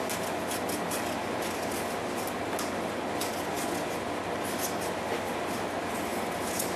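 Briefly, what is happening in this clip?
Knife shaving the peel off a fresh cucumber by hand: a string of faint, short scraping clicks, irregular in spacing, over a steady room hum.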